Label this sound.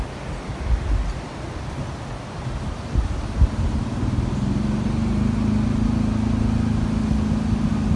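golf driver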